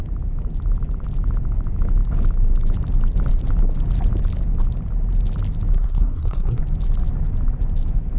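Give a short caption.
Cabin noise of a small passenger car driving on a dirt forest track: a loud, steady low rumble from the tyres and engine, with frequent crackling and ticking of gravel under the tyres.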